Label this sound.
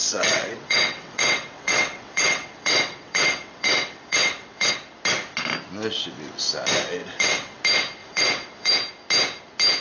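hammer and anvil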